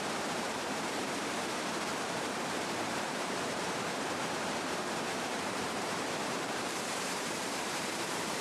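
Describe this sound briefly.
Steady rushing of a waterfall plunging down a rock cliff into a fast-flowing river, the falling and running water making one continuous even roar.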